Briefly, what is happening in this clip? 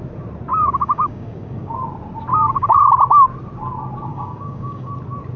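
Zebra dove (perkutut) cooing.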